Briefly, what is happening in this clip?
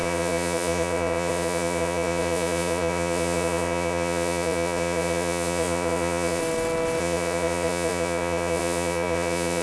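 Motor and new propeller of a radio-controlled flying wing in flight, picked up by its onboard camera: a steady whine of several stacked tones over rushing wind.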